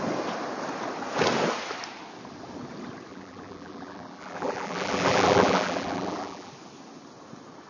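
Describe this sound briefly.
Sea surf washing onto a beach.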